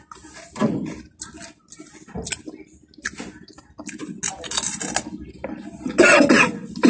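A man coughing, set off by the heat of a spicy chilli-flavoured snack. Quieter mouth and chewing noises come first, then a loud cough about six seconds in and another about a second later.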